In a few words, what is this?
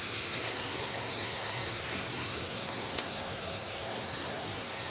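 waterfall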